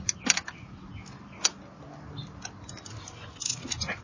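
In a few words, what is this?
ratchet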